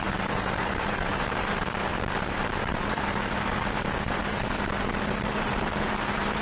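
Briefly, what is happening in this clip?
Fun Cup race car's engine heard from inside the cockpit at speed, its pitch climbing slowly over a long stretch.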